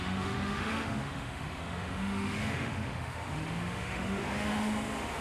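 Cars doing burnouts: engines revving hard, their pitch climbing and dropping again and again as the throttle is worked, over the loud hiss and squeal of tires spinning on the pavement.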